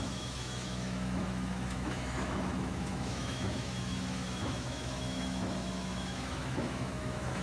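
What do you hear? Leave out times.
Plastics thermoforming plant machinery running: a steady hum.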